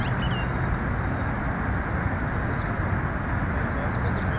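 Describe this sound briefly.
Steady outdoor background rumble and hiss, even in level throughout, with faint small-bird chirps coming and going over it.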